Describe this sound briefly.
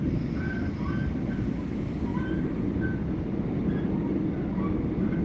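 Seoul Metro 4000-series electric subway train running on the line, heard from inside the car: a steady low rumble of wheels on rail with brief high squeaks scattered throughout.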